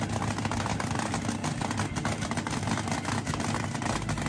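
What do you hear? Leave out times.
Nitromethane-burning supercharged Hemi V8 of a vintage cackle car running loudly at a steady idle, with no big revs.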